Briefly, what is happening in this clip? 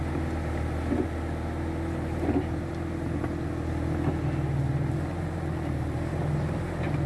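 Kato crawler excavator's diesel engine running steadily, with a few light knocks.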